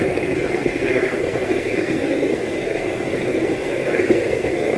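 Steady rumble of an H0 model train running along the track, heard from right on the moving train: motor and wheels on the rails, with a short click or two at the start.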